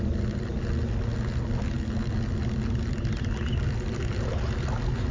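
A motor engine running steadily at an even speed, a constant low drone over a background hiss.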